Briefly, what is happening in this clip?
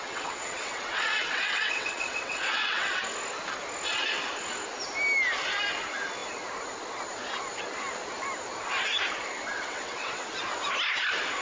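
Forest birdsong: several birds chirping and calling.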